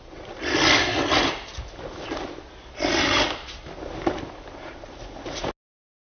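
Two loud karate kiai shouts, the first about a second long near the start, the second shorter about three seconds in, with a short sharp click a second later. The sound cuts off suddenly just before the end.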